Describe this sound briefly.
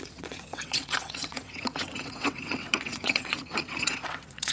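Close-miked chewing of a chewy rice-paper wrap filled with spicy Buldak stir-fried noodles: a continuous run of mouth clicks and smacks.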